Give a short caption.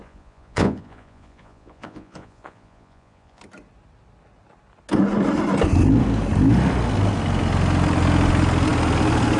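1938 SS Jaguar 100's 3½-litre straight-six engine starting: a few faint clicks.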